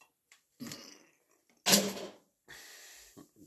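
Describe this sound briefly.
Water gulped from an upturned plastic bottle.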